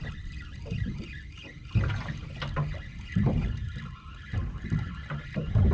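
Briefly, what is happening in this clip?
Water lapping and slapping against a small open boat's hull, with a low rumble of wind on the microphone and several louder slaps, while a spinning reel is cranked against the load of fish on a sabiki rig.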